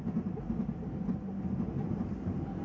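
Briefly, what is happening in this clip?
Tram running along street track, its wheels rumbling and clattering on the rails.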